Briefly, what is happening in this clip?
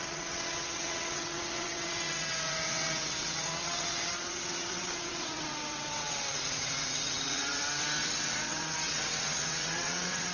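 String trimmer running at high throttle with its line whipping against a wooden tabletop to sand it: a steady, loud engine note under a strong hiss.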